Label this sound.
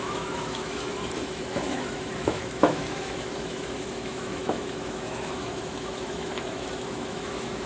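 frying food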